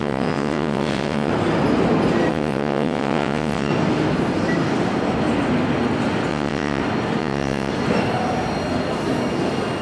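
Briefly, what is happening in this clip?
Freight train's cars rolling past, with a steady rumble and clatter of steel wheels on the rails.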